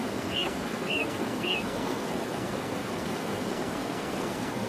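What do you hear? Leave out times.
Steady rushing of a mountain river cascade.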